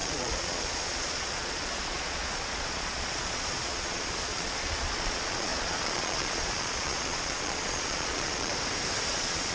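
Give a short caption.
Small waterfall and creek rushing over rocks, a steady wash of falling water.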